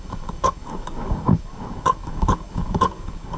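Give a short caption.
Paintball markers firing: a dozen or so sharp pops at irregular intervals, over a faint steady high tone.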